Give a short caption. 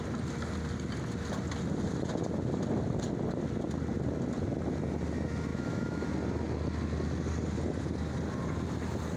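Caterpillar M318 wheeled excavator's diesel engine running steadily under working load as it digs and loads rubble stones into a dump truck.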